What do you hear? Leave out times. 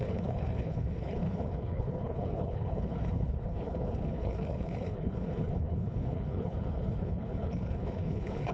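Steady wind rush and drone of a Hobbyking Cloudsurfer RC plane's electric motor and APC 8x4 propeller in flight, picked up by a camera mounted on the plane.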